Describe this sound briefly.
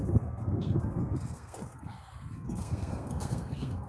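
Wind buffeting a phone microphone as a low, uneven rumble, with footsteps on concrete pavement while walking.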